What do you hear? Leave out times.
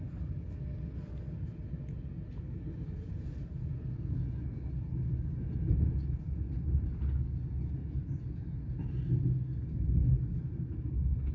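Inside the passenger compartment of an SBB RABe 511 RegioDosto (Stadler KISS) double-deck electric train in motion: a steady low rumble of wheels on track that swells and eases.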